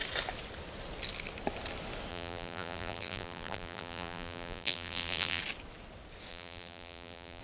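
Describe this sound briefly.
Dry crunching and crackling.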